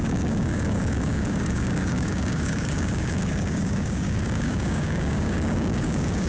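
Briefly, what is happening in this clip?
Many motorcycle engines running together in a slow procession, a steady loud rumble.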